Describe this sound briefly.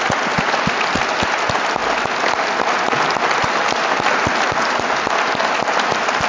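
An audience applauding steadily, many hands clapping without a break throughout.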